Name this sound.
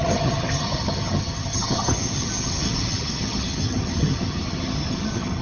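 train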